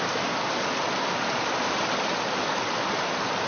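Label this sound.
creek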